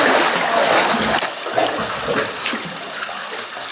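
Water splashing and sloshing around a sea kayak and its paddle, loudest in the first second or so and then fading, with one sharp tap about one and a half seconds in.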